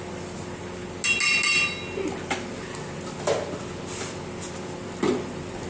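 Kitchen clatter while spices are added to a pot: a few bright, ringing metallic clinks about a second in, followed by several separate sharp knocks as plastic spice containers are handled and set down.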